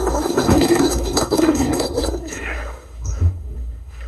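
Cat meowing, with a call that falls in pitch a little past halfway through.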